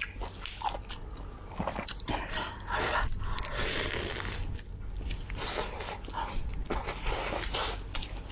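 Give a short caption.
Close-miked eating of a braised beef rib: biting and chewing the meat with wet, clicking mouth sounds, rising into louder bites several times.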